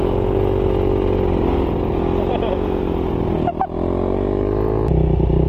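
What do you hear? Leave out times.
Dirt bike engine running at steady revs.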